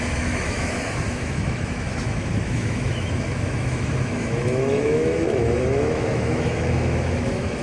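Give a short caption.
Road traffic passing: a steady rumble of car engines and tyres.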